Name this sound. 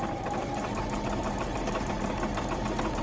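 sewing machine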